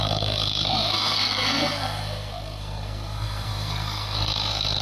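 Tractor diesel engine running steadily as the tractor drives in circles over loose sand, with a hissing rush that swells at the start and again near the end.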